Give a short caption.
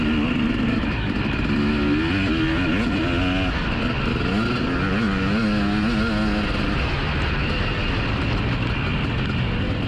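Motocross bikes running on a dirt track. Engines rise and fall in pitch again and again over a steady din from the rest of the field as riders accelerate and ease off.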